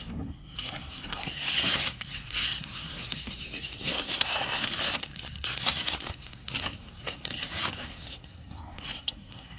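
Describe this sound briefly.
Cardboard toy boxes being opened and plastic-bagged toy tractors slid out, with crinkling and rustling of plastic and cardboard in three main bouts and short knocks as boxes and toys are handled and set down.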